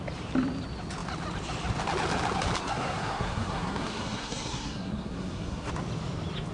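Feral pigeons cooing and scuffling as they squabble over food, with a noisy flurry of wing flaps about one and a half to two and a half seconds in.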